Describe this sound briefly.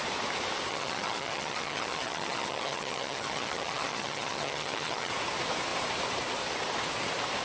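Waterfall: water pouring over rock ledges and splashing into a pool, a steady, even rush that does not let up.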